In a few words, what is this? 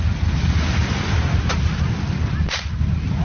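fireworks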